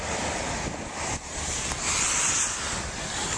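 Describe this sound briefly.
Snowmaking gun blasting, a loud steady hiss of air and spray whose pitch seems to sweep slowly as it is passed.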